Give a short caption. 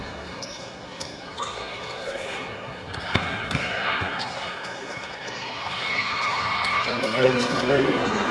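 Basketball dribbled on a hardwood court in a large arena.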